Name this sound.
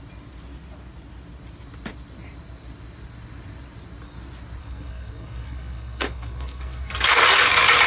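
chain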